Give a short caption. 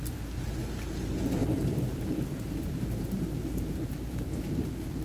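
Steady rain pouring down.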